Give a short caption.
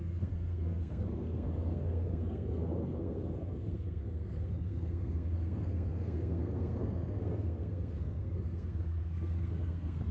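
Motorboat engine running at a steady low hum, with water splashing and rushing past the hull now and then.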